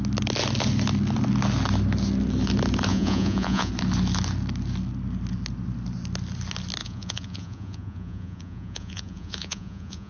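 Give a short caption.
A thin sheet of ice over grass cracking and crunching underfoot as boots step on it.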